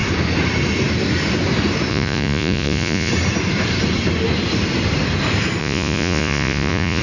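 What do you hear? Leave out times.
Freight train cars rolling past close by at a steady speed, the wheels rumbling and clattering over the rails. Short high wheel squeals come and go now and then.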